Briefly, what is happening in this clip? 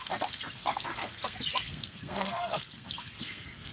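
A flock of domestic geese honking and calling continuously, many calls overlapping.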